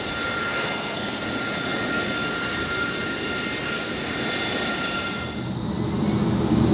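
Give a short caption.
AV-8B Harrier II's Rolls-Royce Pegasus turbofan roaring through a vertical landing.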